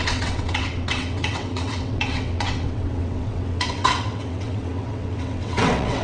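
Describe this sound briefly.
Utensil clinking and scraping against a bowl as red sauce is emptied into a frying pan.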